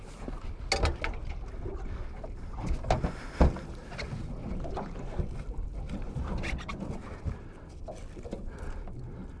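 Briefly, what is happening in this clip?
Water slapping and sloshing against a small aluminium boat, with scattered sharp knocks and thumps on the hull.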